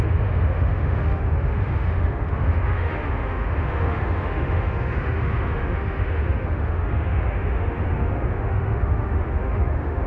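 Steady jet aircraft noise at an airfield: a constant deep rumble under an even hiss.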